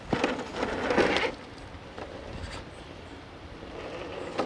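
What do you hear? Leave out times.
Traxxas TRX-4 RC crawler climbing over rock and snow in high gear: its electric motor and drivetrain whir in short bursts.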